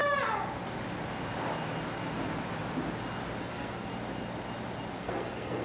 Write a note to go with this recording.
In the Market, Chicken sounds, Sony Hi-MD MZ-RH1 +Sony ECM-MS907